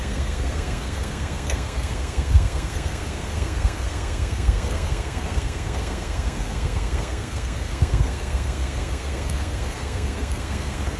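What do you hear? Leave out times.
Steady rain falling.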